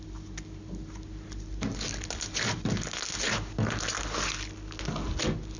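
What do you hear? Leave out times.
Slime mixed with clay and glitter being kneaded and stretched by hand, giving irregular clusters of sticky crackles and pops.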